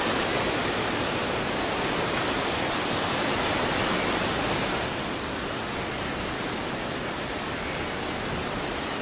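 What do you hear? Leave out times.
Ocean surf breaking on the shore.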